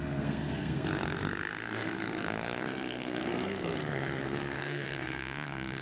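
Dirt-bike engines running and revving on a motocross track, their pitch climbing and dropping as the riders work the throttle through the course. Several bikes are heard at once.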